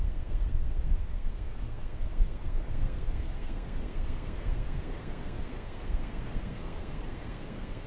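Strong wind gusting through the woods, with the wind buffeting the microphone as a low rumble. The hiss of wind through the trees grows louder around the middle.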